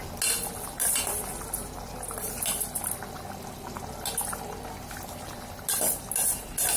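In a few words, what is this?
ladle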